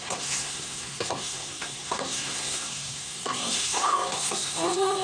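Lizard meat frying in oil in a pan, sizzling steadily, while a utensil stirs it and knocks against the pan several times.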